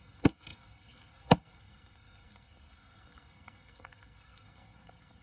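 Two sharp chops of a Hults Bruk 24-inch bushcraft axe biting into a wet log, about a second apart, the first with a small follow-up knock. Faint scattered ticks of rain follow.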